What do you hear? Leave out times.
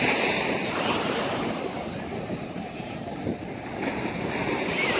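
Ocean surf washing steadily onto a sandy beach, with wind buffeting the phone's microphone.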